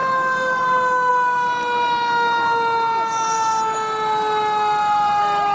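Fire engine siren sounding one long wail that slowly falls in pitch.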